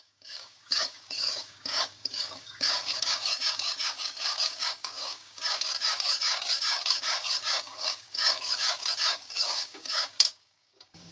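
A spoon scraping and stirring semolina around a pan in rapid, continuous strokes while the semolina is dry-roasted for halwa until it changes colour. The scraping stops a little before the end.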